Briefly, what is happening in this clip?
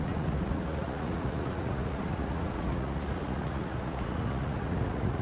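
Steady rain falling, with a low steady rumble underneath.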